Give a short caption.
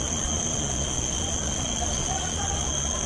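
Insects chirring steadily in several unbroken high tones, over a low rumble of background noise.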